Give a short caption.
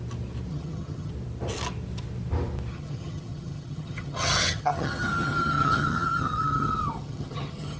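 Soft handling noises of plush toys on carpet.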